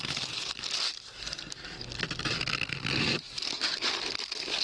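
Paper sandwich wrapper rustling and crinkling as it is handled and peeled back from the sandwich, in irregular crackles.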